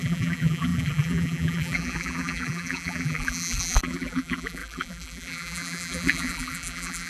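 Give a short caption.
Underwater audio of scuba divers breathing through their regulators, exhaled bubbles gurgling and rushing past.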